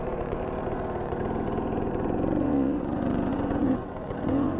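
Enduro motorcycle engine running, steady throughout, with a couple of brief rises and falls in pitch.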